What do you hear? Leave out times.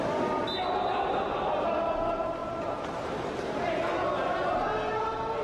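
Water polo game in an echoing indoor pool hall: players' voices calling out throughout.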